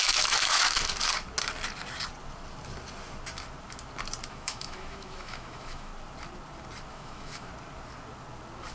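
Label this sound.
card pack wrapper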